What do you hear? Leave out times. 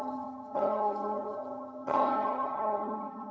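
The 4,820 kg Mauritius bell, cast by Perner of Passau in 2003, swinging alone and tolling on A-flat.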